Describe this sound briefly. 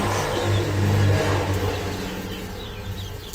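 A flock of Indian fantail pigeons cooing low in a pen.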